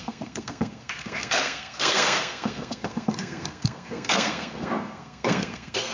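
Sleeved playing cards handled on a playmat: irregular light clicks and taps as cards are set down and squared, with several short rustling shuffles of the deck.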